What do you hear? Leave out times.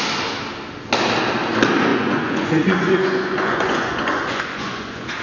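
Table tennis balls being hit back and forth in rallies: quick, sharp clicks of the ball off rubber-faced paddles and bouncing on the table, with voices talking in the background.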